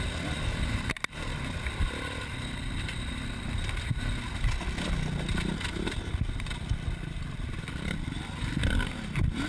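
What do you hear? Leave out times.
Enduro dirt-bike engine running under changing throttle along a rough trail, with many sharp knocks and rattles from the bumps.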